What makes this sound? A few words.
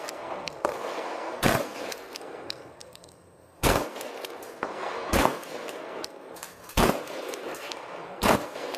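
shotgun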